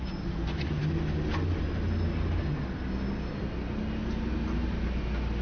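BMW V8 engine running steadily at idle, a low even rumble with a few faint clicks near the start.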